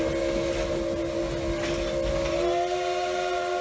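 Steam locomotive's chime whistle blown in one long blast of several notes sounding together. It rises a little in pitch about two-thirds of the way through, then cuts off sharply, over the rumble of the moving train.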